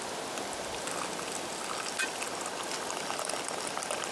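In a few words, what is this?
pouring water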